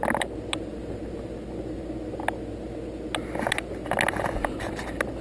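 A few short, sharp light clicks and taps scattered over a steady low hum, the loudest pair a little under a second apart near the middle.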